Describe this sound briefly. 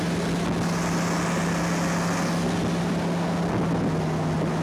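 Massey Ferguson 300 combine's carbureted gasoline engine running steadily on its freshly rebuilt fuel system.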